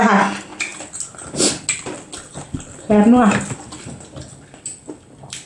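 A woman speaks two short phrases in Thai while eating. Between them come faint, scattered clicks and smacks of eating with the mouth and fingers.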